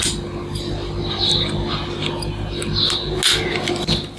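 Plastic toy cap pistol being handled, its mechanism clicking: two sharp clicks, about a quarter second in and again about three and a half seconds in, with lighter ticks and rattles between.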